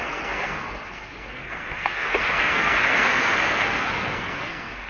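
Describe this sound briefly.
Sea waves washing onto a sandy beach.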